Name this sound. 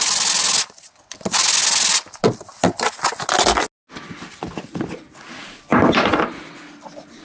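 hand sanding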